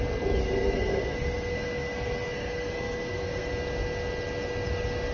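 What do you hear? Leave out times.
Steady electrical hum.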